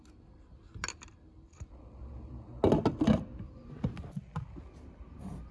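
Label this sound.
pot lid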